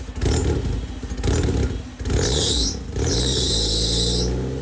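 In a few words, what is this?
car engine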